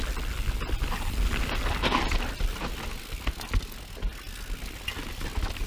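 Mountain bike descending rough dirt singletrack: a steady run of irregular clicks and rattles from the bike's parts over a low rumble of tyres on the trail.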